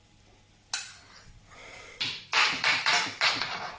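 Metal spoon scraping and knocking against a steel frying pan, gathering up leftover sauce: a sharp click about a second in, then four loud scrapes in quick succession near the end.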